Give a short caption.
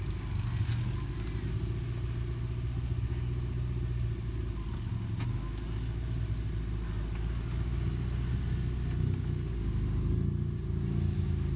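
Engine of a modified Fiat 500 off-road crawler running at low revs as it crawls over rough ground.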